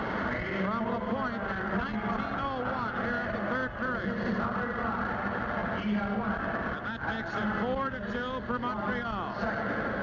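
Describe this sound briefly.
A man's voice talking over steady crowd noise on an old television hockey broadcast.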